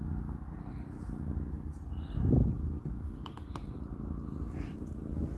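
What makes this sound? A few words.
cat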